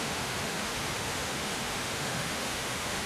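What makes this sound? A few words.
waterfall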